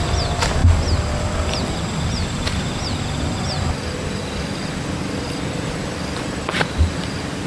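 Open-air rural ambience: a short, high, falling chirp repeats about one and a half times a second for the first four seconds over a faint steady high insect whine. A single sharp click stands out a little before seven seconds in.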